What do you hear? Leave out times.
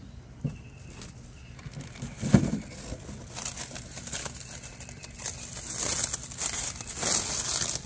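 Clear plastic wrap crinkling and rustling as it is handled and peeled off a new headlight unit in a cardboard box. A few knocks from the unit being handled come first.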